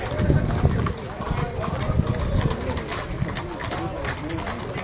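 Horses' hooves clip-clopping on a paved road as a column of riders walks past, under people talking.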